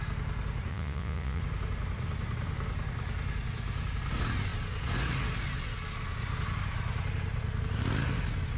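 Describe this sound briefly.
2025 Indian 101 Scout's 1250 cc liquid-cooled V-twin idling steadily through its stock exhaust.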